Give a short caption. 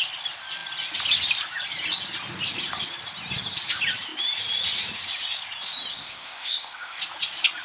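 A group of budgerigars chattering continuously, a dense warbling mix of short chirps and squeaks, with occasional wing flutters.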